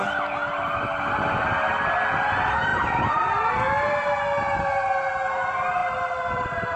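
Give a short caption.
Several emergency-vehicle sirens sounding at once, their pitches sliding up and down across each other, some slow and some fast.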